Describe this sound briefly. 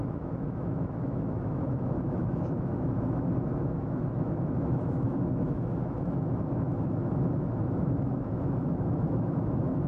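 Steady cabin noise of a Boeing 747SP in flight: a constant jet-engine hum and airflow rush heard from inside the cabin, even in level with no change.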